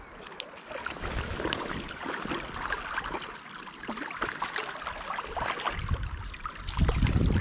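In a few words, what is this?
fly reel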